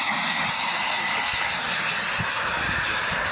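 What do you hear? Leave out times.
Radio-controlled model HondaJet's jet engines whining in flight. The pitch swings up and down as the model flies past again and again, over a thin steady high whine.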